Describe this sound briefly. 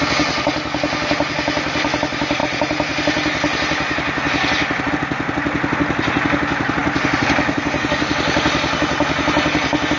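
Truck-mounted mobile sawmill running: the engine drives a large circular saw blade at a steady speed while it rips a waru (sea hibiscus) log into roof battens. The higher cutting hiss rises and eases several times as the blade takes and leaves the wood.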